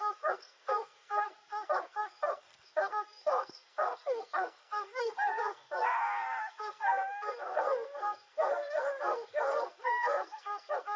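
A pack of bear hounds baying up a tree in quick, overlapping barks, with one longer, rapidly broken call about five and a half seconds in: the tree bark that signals a bear treed above them.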